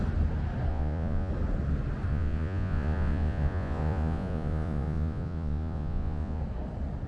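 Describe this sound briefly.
Road traffic.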